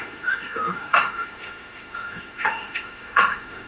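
Pickleball rally: paddles striking the hard plastic ball, four sharp pops at uneven intervals, the loudest about a second in and near the end.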